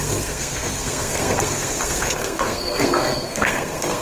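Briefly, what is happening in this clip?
Metal spoon faintly clicking and scraping against a ceramic bowl while stirring chocolate melting over a water bath.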